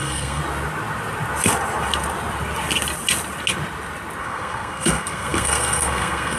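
Pickaxe blows biting into hard-packed soil: two heavy strikes about three and a half seconds apart, with a couple of lighter clicks between them.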